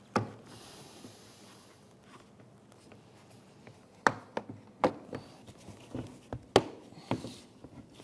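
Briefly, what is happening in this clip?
Locking tabs of a new plastic front lower grille for a 2011–2016 Hyundai Elantra snapping into the bumper cover as the grille is pushed down by hand: a dozen or so sharp clicks at irregular intervals.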